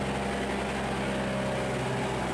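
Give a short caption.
Diesel engine of a loaded sand barge running steadily at close range as it pushes through a sluice gate, over the rush of fast-flowing water.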